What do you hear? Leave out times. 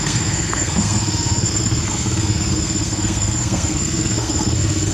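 A motor engine running steadily.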